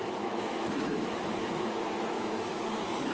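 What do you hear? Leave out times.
A paintbrush dragging oil paint across canvas in a few soft strokes, over a steady hum.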